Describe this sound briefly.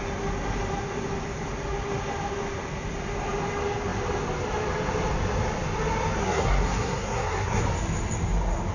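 NSW TrainLink H set (OSCar) double-deck electric train running past the platform: wheel-on-rail rumble with a steady whine.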